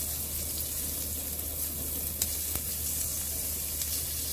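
Pork belly sizzling steadily in its fat on a round griddle pan, with a couple of faint clicks about two and a half seconds in.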